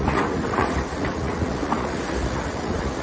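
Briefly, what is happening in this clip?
Water rushing and hissing along the hull of an IMOCA 60 racing yacht moving fast under sail, with a steady rumble from the boat and wind buffeting the onboard camera's microphone.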